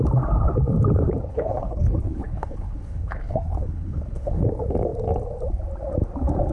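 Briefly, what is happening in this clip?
Muffled water sound picked up by a camera held underwater: irregular low sloshing and gurgling that swells and fades, with a faint steady hum under it for most of the time.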